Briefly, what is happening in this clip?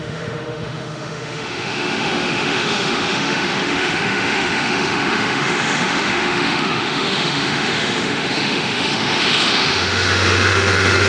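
Forage harvester and tractor diesel engines running during maize harvesting: a steady machinery drone with several held tones.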